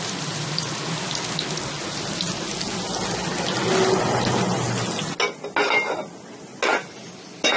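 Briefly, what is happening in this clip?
Breaded tofu pieces sizzling in hot oil in a frying pan, a steady hiss with small crackles.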